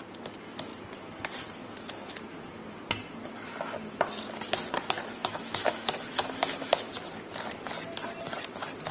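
Gram-flour batter being beaten in a steel bowl: a utensil stirring and scraping through the wet batter and clicking against the bowl's sides, the clicks coming faster and louder from about three seconds in.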